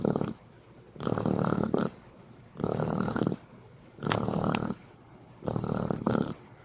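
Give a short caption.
Baby raccoon purring as she soothes herself to sleep.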